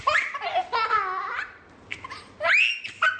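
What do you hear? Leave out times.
Young child laughing hard in repeated bursts.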